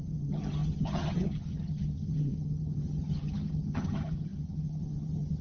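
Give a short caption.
Hooked tench splashing and sloshing at the surface close to the bank as it is played in, in three short bouts, over a steady low hum.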